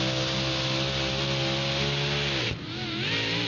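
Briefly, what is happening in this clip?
Mini Modified pulling tractor's engine held at high revs under full load.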